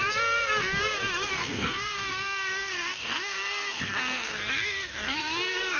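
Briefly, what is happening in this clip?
Lawn mower engine running steadily while mowing, its pitch wavering up and down over and over.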